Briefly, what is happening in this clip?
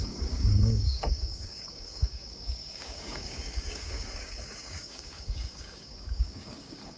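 Canoe being paddled: paddle strokes dipping into and pulling through lake water with splashes and drips, over a steady high insect buzz.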